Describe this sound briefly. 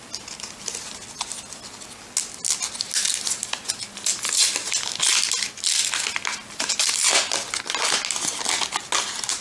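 Foil wrapper of a trading-card pack being torn open and crinkled by hand.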